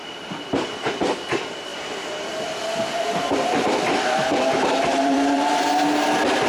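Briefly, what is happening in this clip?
Odakyu 30000 series EXE Romancecar electric train pulling out and accelerating past.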